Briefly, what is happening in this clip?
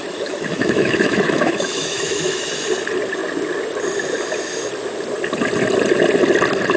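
Scuba diver breathing through a regulator underwater: a hiss on each inhale and a rush of bubbling exhaust on each exhale.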